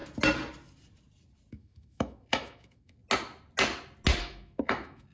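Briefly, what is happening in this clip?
Hammer blows on a wooden block held against a Mity Kat dozer's steel rear differential cover.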